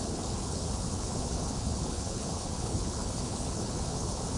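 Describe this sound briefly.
Steady, unchanging white noise of the kind played to soothe babies to sleep: a low rumble and a high hiss with a weaker middle, no drops, breaks or changes.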